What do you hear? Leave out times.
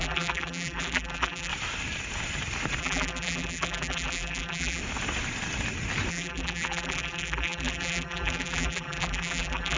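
Mountain bike riding fast down a forest trail: tyres crunching and crackling over dry leaf litter and dirt in a steady loud rush, with scattered knocks and rattles from the bike over bumps.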